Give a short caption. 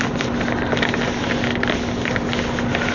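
Hands rubbing and pressing the back of a paper sheet laid on a gel printing plate: soft paper rustling with many faint, quick scratchy ticks, over a faint steady hum.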